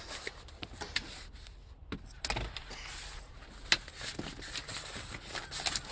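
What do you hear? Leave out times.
Snap fasteners on a black vinyl boat helm cover being pulled open and the cover dragged back, giving scattered sharp clicks and knocks with vinyl rustling, over a steady low rumble.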